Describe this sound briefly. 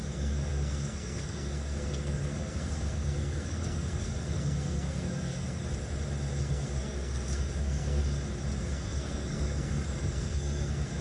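Steady low rumble of engine and road noise heard from inside a moving vehicle's cabin as it drives along a highway.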